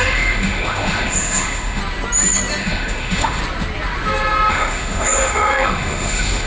彰武路, Yangpu District - in the Street
University nearby streets, And from the sound of the crowd, Traffic Sound, Binaural recording, Zoom H6+ Soundman OKM II
Yangpu, Shanghai, China